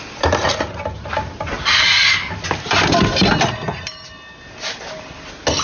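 Stainless steel feeding bowls clattering and clinking against each other as they are handled. There is a short rustle about two seconds in.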